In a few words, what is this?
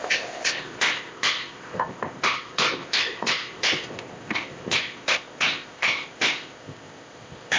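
hammer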